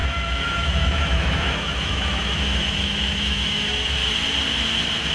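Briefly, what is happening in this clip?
Racing car's engine running at speed around a short oval, heard from a camera mounted on the car, under a steady rush of wind and road rumble.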